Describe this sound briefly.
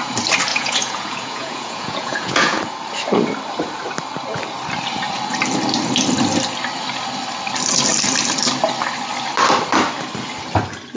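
Kitchen tap running steadily into a stainless steel sink while a dish is rinsed under it, with a few sharp knocks and clinks as the dish is handled.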